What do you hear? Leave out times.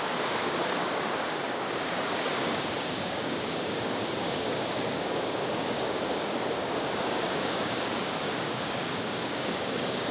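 Ocean waves washing ashore.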